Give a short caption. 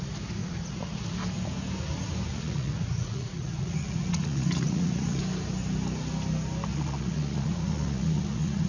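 Steady low motor hum with a high, even buzz above it.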